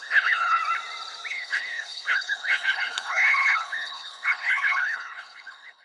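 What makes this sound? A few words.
coyote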